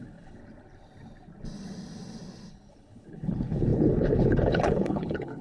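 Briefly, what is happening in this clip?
A scuba diver breathing through a regulator, heard from a helmet or head camera underwater.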